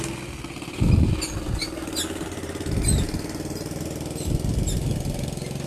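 An engine running steadily, with louder low rumbles about one and three seconds in, and a few faint high chirps over it.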